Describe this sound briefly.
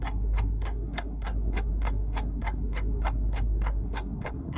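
Suspense soundtrack of rapid, even clock-like ticking over a deep, steady bass drone.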